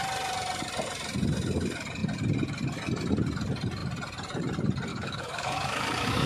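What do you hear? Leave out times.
John Deere 5050D tractor's three-cylinder diesel engine working under heavy load as the tractor, bogged in mud, tries to pull itself out. The engine note surges unevenly.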